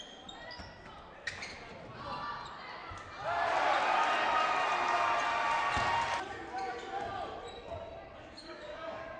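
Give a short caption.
Live indoor basketball game: a ball bouncing on the gym floor with sharp knocks, over voices of players and spectators.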